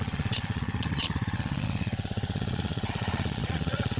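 Motorcycle engine idling with an even, rapid pulse, and two short sharp clicks about half a second and a second and a quarter in.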